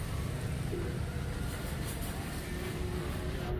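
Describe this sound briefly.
Steady rumble of road traffic, heaviest in the low range, with no single event standing out.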